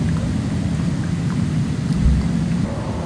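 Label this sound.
motor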